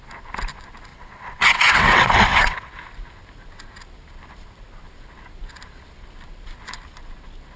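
Scraping and scuffing from crawling through a dark tunnel obstacle: a loud rough rustle about one and a half seconds in lasting about a second, then only faint scuffs and small knocks.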